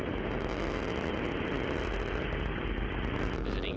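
Soyuz rocket's four strap-on boosters and core engine firing in first-stage ascent: a steady, deep rumble.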